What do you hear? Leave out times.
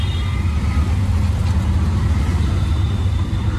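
An auto rickshaw's small engine running steadily underway in city traffic, heard from inside the open passenger cabin as a continuous low drone with road noise. Horns from the surrounding traffic toot at intervals.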